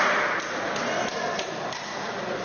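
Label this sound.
whistle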